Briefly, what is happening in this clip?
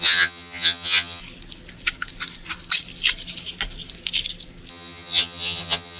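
Akoya pearl oyster being shucked by hand: intermittent crackling and scraping with scattered sharp clicks of shell.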